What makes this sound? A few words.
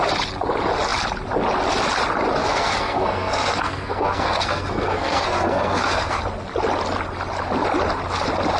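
water lapping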